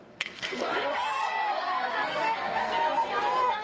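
A single sharp crack of a bat hitting a baseball, then many voices shouting and cheering together, loud and overlapping.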